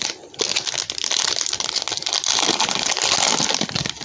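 Plastic trading-card pack wrapper crinkling as it is handled and opened: a few sharp crackles, then from about a second in a dense, continuous crinkling until just before the end.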